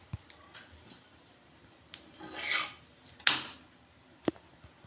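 A cooking utensil scraping and tapping on a tawa while a lachha paratha is moved on it. There are a few sharp clicks, two longer scrapes about halfway through, and a sharp knock near the end.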